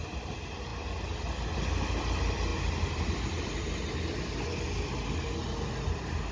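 Diesel multiple unit passenger train passing close by, its engine and wheels on the rails making a steady rumble that grows louder from about one and a half seconds in.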